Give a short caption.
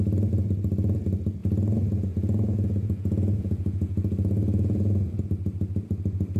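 Honda CBR150R's 150 cc single-cylinder engine running through an Austin Racing aftermarket exhaust, idling steadily and revved with the throttle.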